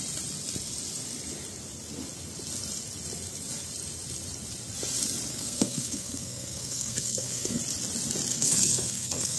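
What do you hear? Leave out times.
Sausages and a green pepper sizzling on the grate of a charcoal kettle grill: a steady high hiss with faint scattered crackles.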